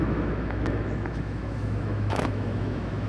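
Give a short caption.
Steady low engine rumble.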